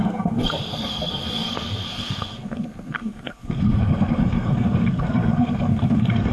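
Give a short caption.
Scuba diver breathing through a regulator: a short hissing inhalation through the demand valve.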